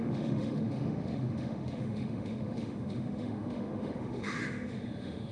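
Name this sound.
bird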